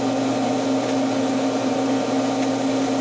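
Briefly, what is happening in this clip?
A loud, steady machine-like hum made of several steady tones, unchanging throughout and covering any quieter sounds.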